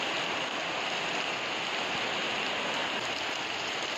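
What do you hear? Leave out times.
Heavy rain pouring down hard and steady, a dense even hiss of falling drops.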